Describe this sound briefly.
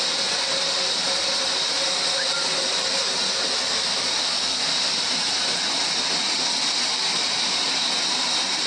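Band sawmill cutting through a large wooden log: a steady, dense, hissing saw noise with a strong high band.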